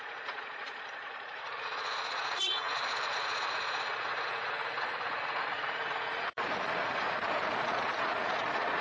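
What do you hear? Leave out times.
Car horn honking.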